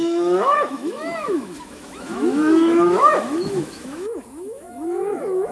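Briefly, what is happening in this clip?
Wild animal calls: a run of pitched, rising-and-falling calls in bouts.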